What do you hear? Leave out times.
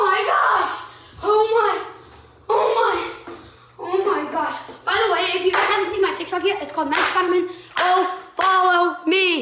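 Children's voices shouting and laughing in a garage.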